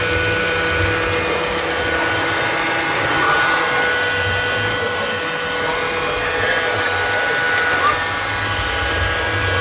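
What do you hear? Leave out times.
Robot vacuum cleaner running across a wooden floor: a steady motor whine of several fixed pitches over a low rumble.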